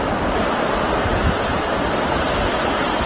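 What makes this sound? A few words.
ocean surf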